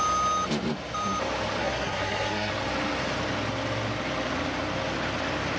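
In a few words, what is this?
backup alarm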